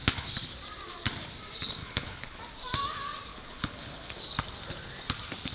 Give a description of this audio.
In the next school, Traffic Sound, Small village